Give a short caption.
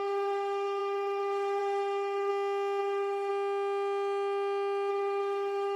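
Federal Signal STL-10 outdoor warning siren finishing its wind-up.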